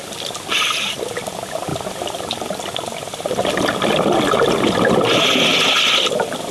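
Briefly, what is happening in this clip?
A scuba diver breathing through a regulator underwater.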